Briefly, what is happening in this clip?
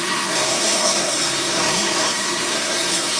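CNC router spindle running steadily with a whine as the bit cuts into a cedar sign, over the rush of the dust collector drawing through the dust shoe.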